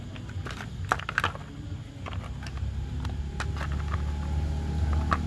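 Plastic clicks and knocks from the black plastic air-filter cover of a Komatsu Zenoah brush cutter engine being handled and fitted over the carburettor, with a quick cluster of sharper clicks about a second in. A low steady hum runs underneath and grows a little louder after the middle.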